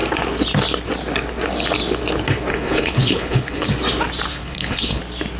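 Close-miked chewing of rice and meat, with frequent wet mouth clicks and smacks at an uneven pace.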